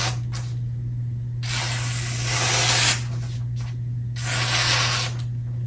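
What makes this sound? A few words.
knife cutting paper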